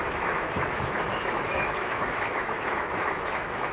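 Audience applauding, many hands clapping steadily at the end of a talk.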